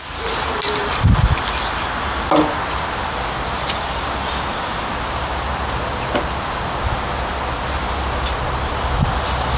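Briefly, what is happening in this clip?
A few scattered knocks and clicks as a steel drawknife blade and a plastic drainpipe are handled and set against each other.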